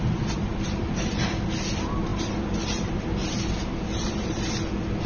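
A hand rubbing and squeezing dry maida flour and semolina in a plastic bowl, working hot oil through it for puri dough. It makes a string of short soft swishes, nearly two a second.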